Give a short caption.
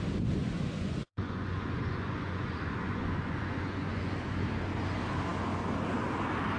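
Wind buffeting the microphone as a rumble over a steady outdoor background noise.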